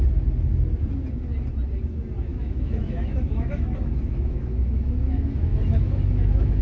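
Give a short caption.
A bus under way, heard from inside the passenger cabin: a steady low engine and road rumble whose pitch rises and falls as it pulls away and changes gear.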